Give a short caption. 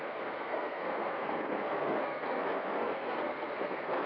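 Wind rushing over the microphone of a handlebar-mounted camera on a road bike moving fast on a descent.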